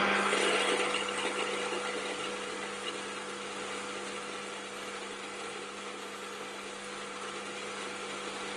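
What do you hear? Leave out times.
Warco GH1330 gear-head lathe running steadily under load as a carbide tool takes a heavy 3 mm-deep cut in mild steel, with a constant hum. The motor is not bogging down under the cut.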